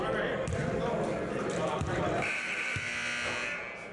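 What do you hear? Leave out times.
Basketballs bouncing irregularly on a hardwood gym floor, with indistinct voices of players echoing in a large hall.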